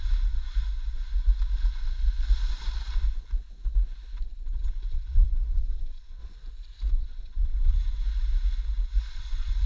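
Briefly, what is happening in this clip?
Snowboard sliding and carving through soft snow, a steady hiss that breaks off briefly a few times, with wind buffeting the helmet-mounted camera's microphone as a constant low rumble.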